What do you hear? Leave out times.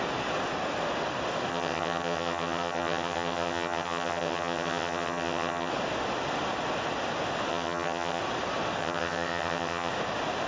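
Steady, loud rush of water pumped in a thin fast sheet up the padded slope of a sheet-wave surf simulator.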